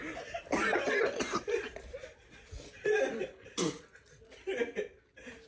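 A man coughing in a series of harsh, separate fits, the loudest about half a second in, with some laughter mixed in.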